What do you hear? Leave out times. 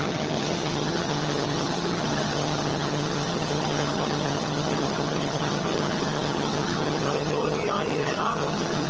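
Roll-to-roll printing machine running steadily as a printed web of film feeds over its rollers: a loud, even, continuous mechanical noise.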